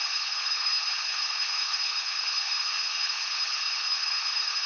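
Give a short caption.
CO2 laser cutter running steadily as it cuts acrylic sheet, a full machine hum with steady tones.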